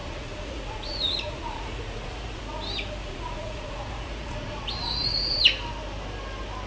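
Young chicken peeping: three high-pitched peeps, the last one held for nearly a second.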